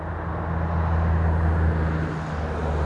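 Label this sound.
wind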